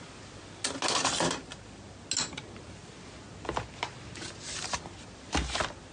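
Cardstock and craft tools being handled on a desk: a few paper rustles and sharp plastic clicks, then a heavier thud about five and a half seconds in as a paper trimmer is set down.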